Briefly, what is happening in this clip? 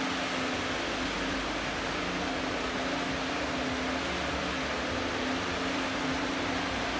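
Alpine A524 Formula 1 car's turbocharged 1.6-litre V6 hybrid power unit running at a steady speed on its first fire-up, a constant mechanical hum with no revving.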